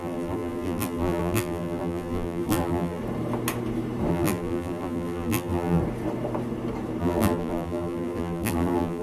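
Atlas 7B metal shaper running, its ram going back and forth as the tool takes cuts in a steel block, with a steady motor hum. Sharp clicks come roughly once a second with each stroke.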